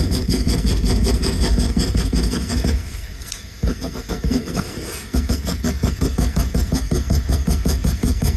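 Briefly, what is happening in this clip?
Graphite pencil hatching on drawing paper: quick, even back-and-forth scratching strokes in a steady rhythm.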